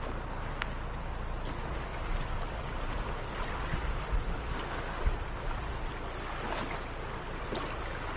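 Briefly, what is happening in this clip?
Steady rushing noise of wind and water.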